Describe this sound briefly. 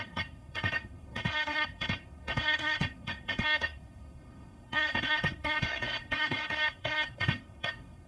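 Morse code sidetone, a buzzy mid-pitched tone keyed in rapid dots and dashes by hand on a Soviet KDM-2 sideswiper (cootie) key.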